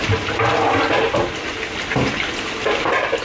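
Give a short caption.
Beef burger patty sizzling in hot oil in a frying pan, a steady hiss, with irregular clicks and clatter from plastic packaging, utensils and a board being handled.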